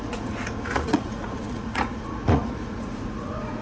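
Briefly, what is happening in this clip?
Cosmetic packaging being unboxed and handled: scattered sharp clicks and taps of a paperboard box and a plastic bottle.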